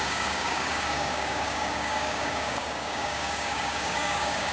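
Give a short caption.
An electric air blower running steadily, a rushing of air with a faint whine.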